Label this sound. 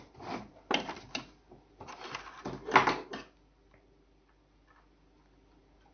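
sewing machine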